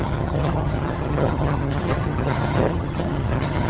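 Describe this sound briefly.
Running footsteps with a steady rumbling movement noise, picked up by a head-mounted camera on a runner moving at pace.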